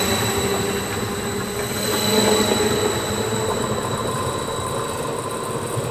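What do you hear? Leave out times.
Double-deck Intercity train passing at close range and rolling away around a curve: a continuous rumble of wheels on rail with a steady high-pitched whine over it.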